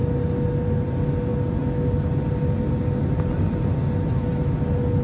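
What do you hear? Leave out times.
Jet airliner cabin noise from a window seat over the wing during the landing approach: the steady roar of the engines and airflow with a steady engine whine on top.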